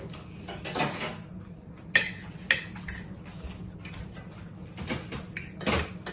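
Forks clinking and scraping against ceramic dinner plates as two people eat, with a few sharper clinks spread through, over a steady low hum.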